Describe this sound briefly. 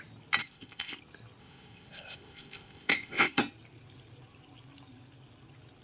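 A spoon clinking and tapping against a stainless-steel bowl while batter is spooned onto a spiral-cut potato.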